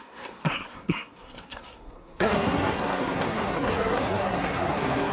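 A few short knocks, then the steady rush of shallow river water running over rocks starts abruptly about two seconds in and continues evenly.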